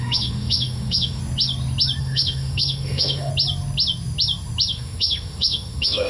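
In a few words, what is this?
bird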